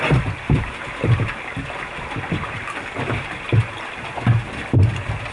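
Footsteps on a wooden dock: irregular dull thumps about every half second over a faint background hiss.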